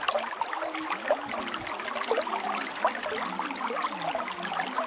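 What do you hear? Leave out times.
Steady trickling, running water: a continuous wash flecked with many small splashes, with a low wavering undertone beneath it.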